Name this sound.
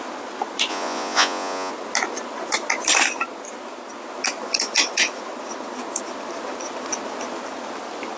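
screwdriver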